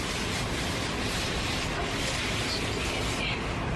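Paper napkin rubbing wood finish into a wooden tabletop in a few back-and-forth wiping strokes that fade out about one and a half seconds in, leaving a steady low hiss.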